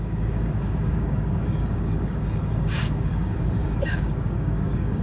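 Steady low rumble of road noise inside a moving car's cabin. Two brief crying sounds cut through, about three and four seconds in.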